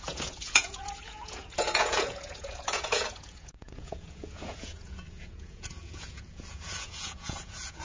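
Aluminium pots, plates and lids being washed by hand in a pan of water: metal dishes clinking against each other, with short splashes of water and a louder clatter just after three and a half seconds in.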